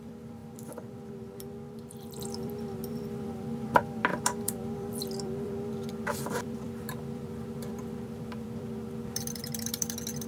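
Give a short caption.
A metal whisk beating egg yolks in a ceramic bowl.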